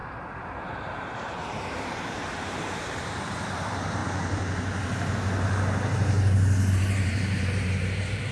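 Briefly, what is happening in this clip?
A road vehicle passing close by.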